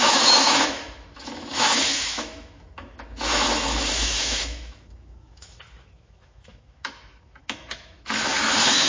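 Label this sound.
power ratchet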